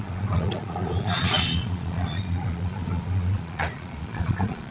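Garbage truck running with a steady low engine hum that cuts off about three and a half seconds in. There is a short hiss about a second in and a sharp click near four seconds.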